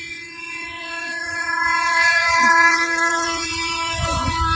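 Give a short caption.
Homemade radio-controlled Su-27 model plane's motor giving a steady whine as it flies overhead.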